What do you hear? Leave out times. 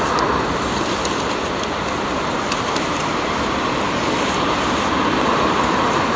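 Steady outdoor background noise, an even rushing hiss with no clear source, broken by a few faint clicks.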